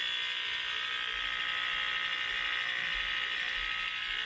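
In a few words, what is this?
hair clippers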